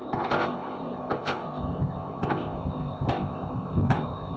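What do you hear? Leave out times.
Split air conditioner outdoor condensing unit running, a steady hum with a thin whine.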